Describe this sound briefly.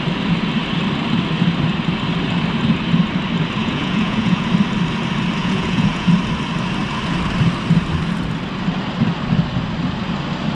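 Riding behind a miniature coal-fired steam locomotive: a steady, loud rumble and rattle of the riding car's small wheels running on the raised track.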